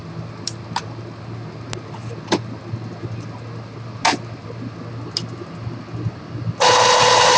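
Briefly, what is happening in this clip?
Epson XP-series inkjet printer's mechanism at work: scattered clicks and ticks.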